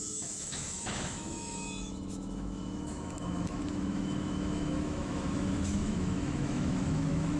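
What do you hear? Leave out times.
Trolleybus cabin running noise: the electric traction motor hums steadily under tyre and road noise on a wet street.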